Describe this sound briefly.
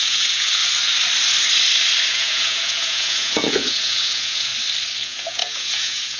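Prawns, squid, clams and mussels sizzling steadily in hot olive oil in a frying pan, stirred with tongs.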